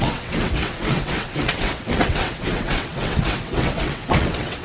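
A person jumping on a queen mattress and box spring on a steel platform bed frame: a steady run of soft, muffled thumps with the bedding rustling. There is no squeak or creak from the frame, showing it is solid and noise-free under load.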